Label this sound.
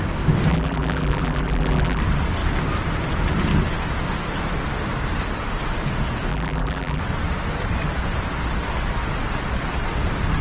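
thunderstorm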